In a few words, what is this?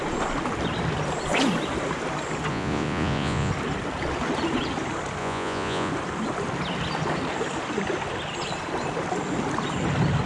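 river water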